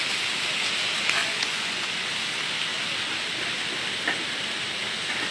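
Steady light rain falling, an even hiss, with a few faint clicks.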